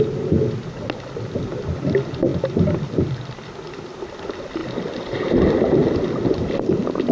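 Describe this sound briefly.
Muffled churning and bubbling of water heard through a camera held underwater, with scattered sharp clicks and knocks throughout.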